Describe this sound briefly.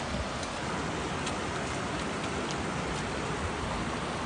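Mountain stream running steadily over rocks, with a few faint clicks.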